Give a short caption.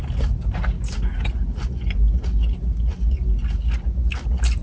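A person chewing and biting a lettuce-wrapped bacon burger close to the microphone: crunching lettuce and wet mouth clicks.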